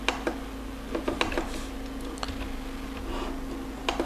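Computer mouse clicks: several short sharp clicks, some in quick pairs, over a steady low hum.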